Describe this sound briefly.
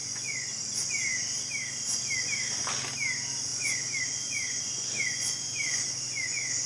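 Night insect chorus: a steady high buzzing.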